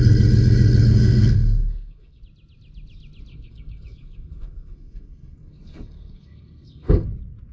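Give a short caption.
Chevrolet pickup's engine running at a steady idle at the tailpipe shortly after a cold start, loud and even.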